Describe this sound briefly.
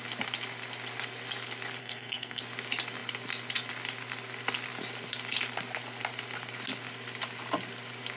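Melted butter sizzling quietly in a frying pan, with many scattered small pops and crackles.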